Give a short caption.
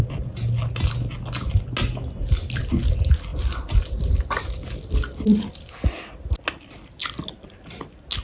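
Close-up eating sounds: rice and chole eaten by hand, with wet chewing, many short mouth clicks and smacks, and fingers mixing the food on a steel plate.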